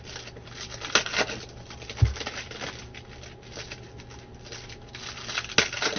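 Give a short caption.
Trading-card pack wrappers being torn open and crinkled while the cards are handled, in irregular crackles and rips, with a few brief low thumps.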